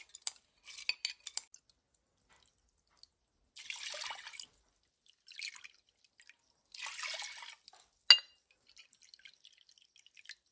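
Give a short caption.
Soaked split pigeon peas (toor dal) and water being handled in a steel pressure cooker: bursts of splashing and dripping water, with short clinks and scrapes of a spoon, start and stop with quiet gaps between them.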